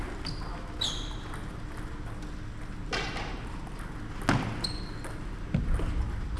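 Table tennis ball clicking sharply off bats and the table, a few single pings with a short ring, while heavier thumps come in during the rally in the second half.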